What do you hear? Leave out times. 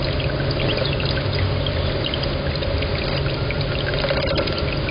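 Small bubbler fountains in a tabletop bird-bath water garden, water trickling and splashing steadily.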